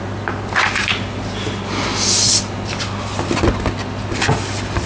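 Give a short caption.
Gloved hands peeling stickers off a clear plastic sticker sheet and handling the sheet and a card: a scattered series of crinkles, rustles and light clicks, with a couple of soft knocks, over a steady low hum.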